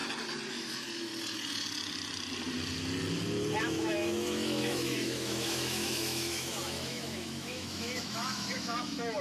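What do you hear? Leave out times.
A pack of E-mod (modified) race cars running laps at speed.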